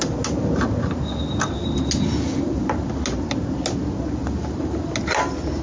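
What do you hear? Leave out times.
Irregular small clicks and light taps of hands working the fuel hose off the fuel pump on a Snapper riding mower's engine.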